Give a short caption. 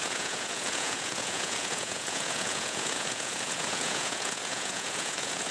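Steady rain falling, a dense even hiss with no breaks.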